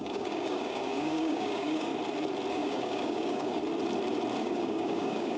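Countertop blender switched on, its motor starting abruptly and running steadily at speed as it purées chillies, calamansi limes and water into sambal paste.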